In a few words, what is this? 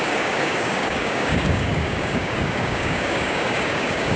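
rapids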